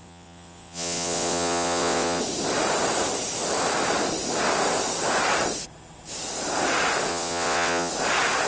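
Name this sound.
airbrush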